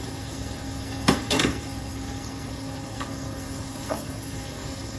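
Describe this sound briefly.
Metal utensils knocking against pans on a gas range.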